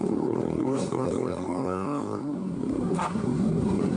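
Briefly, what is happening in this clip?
Motorcycles and a diesel dump truck passing close on a steep hairpin, their engines running under load with pitch rising and falling as they take the bend.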